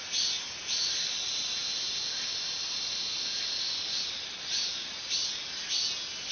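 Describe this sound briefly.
Chorus of insects.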